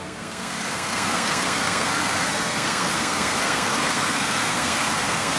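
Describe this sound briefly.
Chaudière Falls: a heavy flow of water pouring over the falls, heard as a loud, steady rush.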